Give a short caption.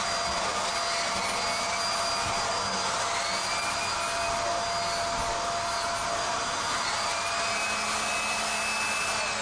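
Vax Mach Air 1200 W bagless upright vacuum cleaner running with its hose and mini turbo brush in use, a steady rushing noise with a whine whose pitch rises and falls again and again as the nozzle is worked over the sofa.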